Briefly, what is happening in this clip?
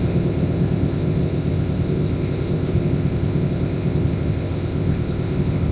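Airbus A330-300 cabin noise on approach: a steady rush of airflow and its Rolls-Royce Trent 700 engines.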